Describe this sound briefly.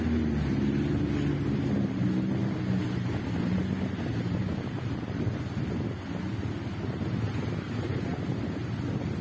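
Motorcycle engine running steadily while riding along a wet road.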